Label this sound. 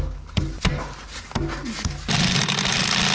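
hose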